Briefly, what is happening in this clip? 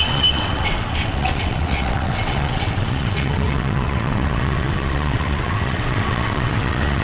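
Steady road traffic noise: a continuous rumble of passing vehicles, with a few faint clicks early on.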